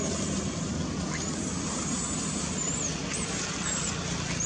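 Steady low background rumble, with faint, thin, high-pitched wavering chirps now and then.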